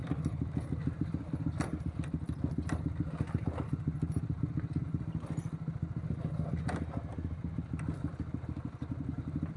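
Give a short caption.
Honda CBR150R's single-cylinder engine running steadily, with frequent knocks and rattles as the bike jolts over a rocky track.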